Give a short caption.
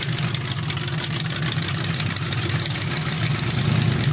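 Austin-bodied gasser hot rod's engine idling loudly and steadily, with a few small rises in revs.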